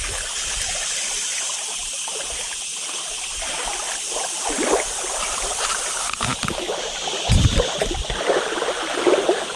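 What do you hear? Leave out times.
Small waves lapping and trickling at a muddy lake shore, a steady wash of water, with occasional low rumbles and knocks.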